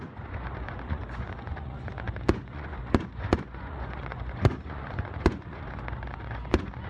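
Aerial fireworks display: sharp shell bursts about once a second, some in quick pairs, over a steady background of noise.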